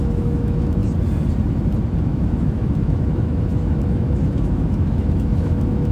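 Steady cabin noise inside an Airbus A320ceo in flight: a constant low roar of the engines and airflow, with a thin steady hum running through it.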